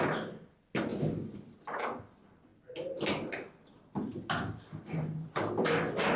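Table football in play: a string of sharp knocks and clacks from the ball, the player figures and the rods striking the table, each with a short ring, coming faster towards the end.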